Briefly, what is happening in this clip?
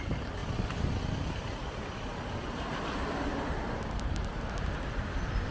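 City street traffic: a steady low rumble of cars and other vehicles on the avenue.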